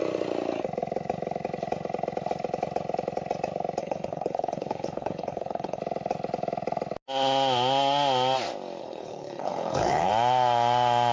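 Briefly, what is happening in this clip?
Stihl 070 two-stroke chainsaw ripping ulin (Borneo ironwood) lengthwise into boards, the engine held steady under load with its pitch wavering.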